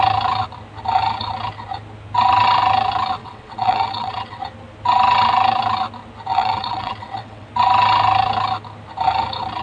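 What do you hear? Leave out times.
Recorded snoring from a battery-powered bulldog toy game, looping evenly through its small speaker.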